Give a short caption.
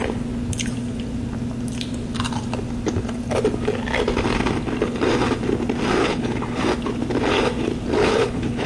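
Close-up crunching and chewing of humidifier frost chunks: a dense run of sharp, crisp crunches as the frost is bitten and chewed.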